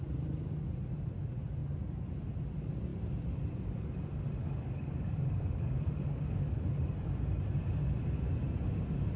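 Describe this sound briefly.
Steady city road traffic.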